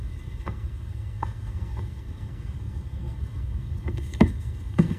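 Titebond II wood glue squeezed from a plastic bottle into pine finger joints: a few faint clicks and sputters over a steady low hum, then two louder knocks half a second apart near the end.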